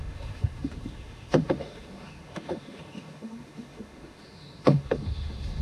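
Canoe paddling: a paddle dipping and splashing in the river, with two sharp strokes about one and a half seconds in and about five seconds in standing out, over a low rumble that eases off in the middle.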